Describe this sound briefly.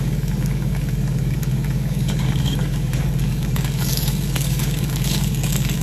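Appams frying in a little oil in an appam pan, sizzling steadily while they are turned over one by one, with faint clicks and scrapes of a spoon and fork against the pan.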